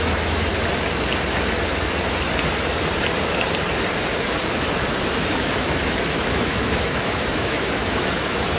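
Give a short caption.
Heavy rain pouring steadily onto foliage and wet paving, with water streaming off a roof edge.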